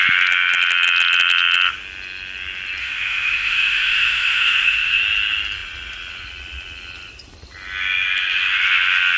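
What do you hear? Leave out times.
Small green tree frog calling.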